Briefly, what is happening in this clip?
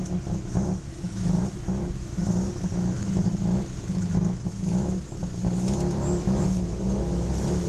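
Tuk tuk engine running with a dense, pulsing chug as the three-wheeler drives along.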